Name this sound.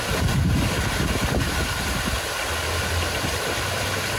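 waterfall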